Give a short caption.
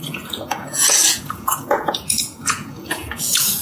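Close-up eating sounds: chewing and wet mouth clicks, with chopsticks clicking and scraping in a pot of malatang broth.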